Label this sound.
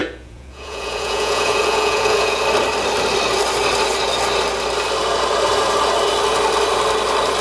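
band saw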